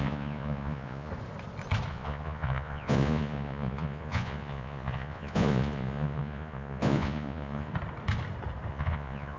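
Aerial firework shells bursting overhead: about eight loud booms at uneven intervals, each trailing off in an echo.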